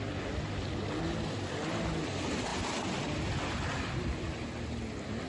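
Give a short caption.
Small waves washing onto the beach, with wind on the microphone and a jet ski's engine droning out on the water, its pitch rising and falling.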